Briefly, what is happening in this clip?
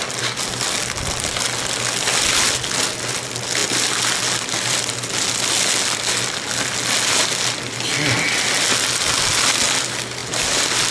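Plastic poly mailer bag crinkling and rustling continuously as it is handled and opened by hand.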